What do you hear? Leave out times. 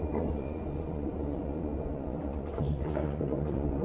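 Prague Metro Line A train with a steady rumble.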